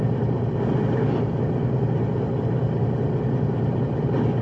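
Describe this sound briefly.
Freightliner Coronado semi truck's straight-piped diesel engine idling steadily.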